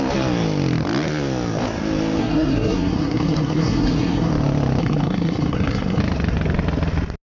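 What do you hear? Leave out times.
Motocross bike engine revving hard and backing off over and over as it is ridden round a dirt track, its pitch rising and falling with the throttle.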